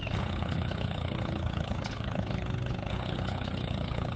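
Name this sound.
engine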